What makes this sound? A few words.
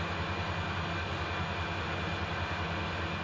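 lathe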